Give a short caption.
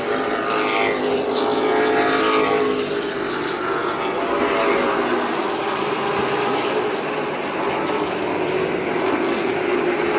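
Stock race cars running laps on a paved oval, their engines rising and falling in pitch as they pass by one after another.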